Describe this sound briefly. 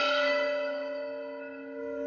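Swinging church bells: the ringing of an earlier stroke fades.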